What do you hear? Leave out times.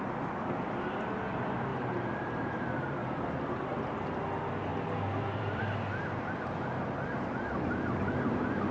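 Emergency vehicle siren.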